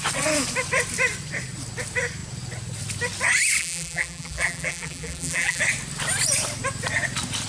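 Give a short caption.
Macaques squealing and screeching in short calls at intervals during a chase within the troop.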